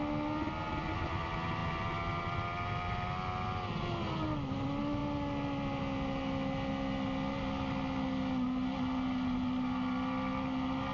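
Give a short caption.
BMW S1000RR inline-four engine running hard on track, heard onboard over wind noise.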